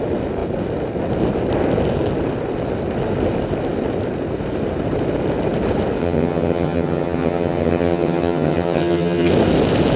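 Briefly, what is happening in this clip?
Wind rushing over the microphone of a camera riding along on a bicycle at speed, mixed with tyre noise on tarmac.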